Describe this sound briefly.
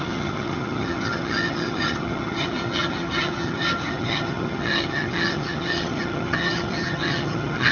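Plastic scraper scraping stripper-softened, blistered paint off a metal motorcycle frame in quick, repeated rasping strokes.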